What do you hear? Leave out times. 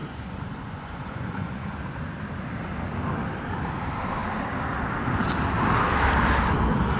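A road vehicle passing by.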